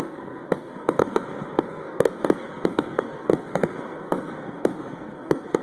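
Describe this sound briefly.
Fireworks going off.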